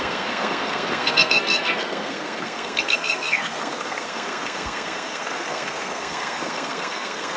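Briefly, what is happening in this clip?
Shallow stream water running and trickling steadily over rocks.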